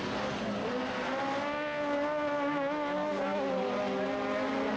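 Super 1600 rallycross cars racing past, their four-cylinder engines loud, the engine note rising about a second in, holding, then dipping near the end.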